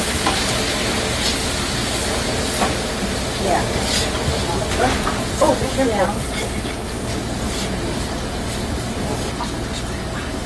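Hot oil in a large steel stockpot sizzling after ingredients are poured in, stirred with a spoon that scrapes and clicks against the pot now and then; the sizzle eases slightly as it goes on.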